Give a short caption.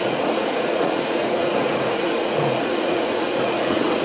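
Electric mixer running steadily at high speed, its beaters whipping cream with sugar in a bowl.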